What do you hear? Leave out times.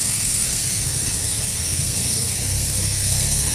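A steady high hiss.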